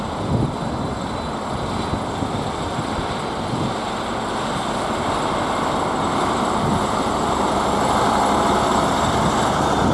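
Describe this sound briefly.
Class 156 Super Sprinter diesel multiple unit passing close by.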